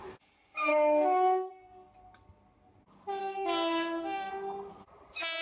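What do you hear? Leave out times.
Train horns sounding a long run of short and long blasts, the pitch changing from blast to blast in the high-low pattern of two-tone horns.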